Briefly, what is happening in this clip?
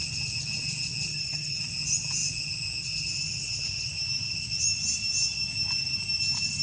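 Steady high-pitched drone of insects.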